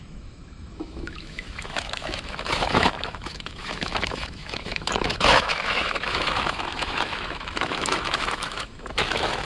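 A plastic carrier bag crinkling and rustling as it is handled to take in a freshwater crab, with many small crackles and a few louder crinkles.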